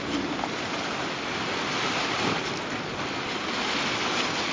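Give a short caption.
Leafy green branches rustling in bouts as they are handled and laid onto a thatched grass roof, over a steady rushing background.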